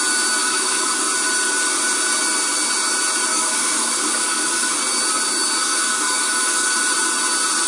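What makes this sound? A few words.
spray tan machine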